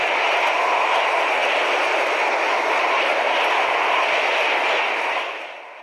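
A steady rushing wind noise that swells up at the start, holds level, and fades out near the end.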